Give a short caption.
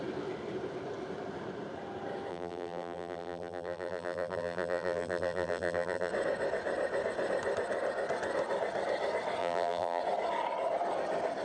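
G-scale garden railway train running along the track: a steady clatter and rumble of wheels on the rails that grows louder as a string of loaded tipper wagons rolls past close by, with a patch of quick clicks before it.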